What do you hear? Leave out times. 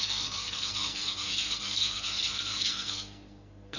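Steel kitchen knife blade being sharpened on a wet 400-grit water stone: steady, rapid back-and-forth scraping strokes of steel on stone.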